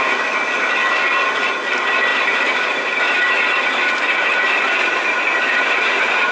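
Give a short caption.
Railway turntable turning slowly with an EF81 electric locomotive on it: a steady hiss-like whir with a high, even whine, unchanged throughout.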